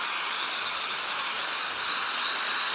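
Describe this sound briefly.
SkyLine SL08 Titanium Volcano ground fountain firework burning with a steady rushing hiss of titanium sparks, growing gradually louder as the spray builds.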